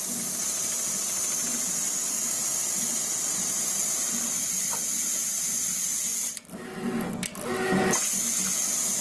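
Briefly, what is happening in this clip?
Richpeace automatic pattern sewing machine running steadily as it stitches a shoe upper.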